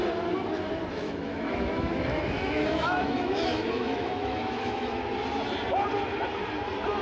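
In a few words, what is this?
race car engines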